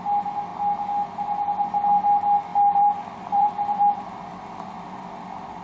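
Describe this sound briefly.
Morse code (CW) signal from the Easter Island station XR0YG on the 12-metre band, heard through a Yaesu FT-1000MP receiver.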